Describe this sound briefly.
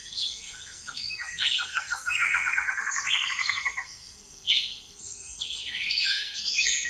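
Many birds calling and chirping over one another.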